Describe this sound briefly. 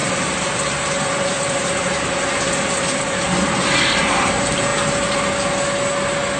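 CNC plate drilling machine's spindle running steadily as it drills small holes in a metal plate, with coolant spraying and splashing on the bit. A steady mid-pitched whine runs through the machine noise.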